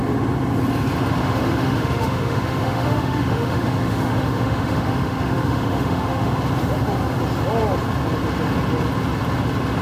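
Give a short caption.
Steady low rumble of city traffic, with transit buses idling at the curb.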